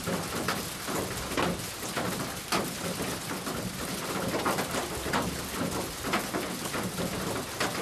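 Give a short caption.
Steady rain on a corrugated tin roof: an even hiss broken by many sharp individual drop taps on the metal, with birds calling in the background.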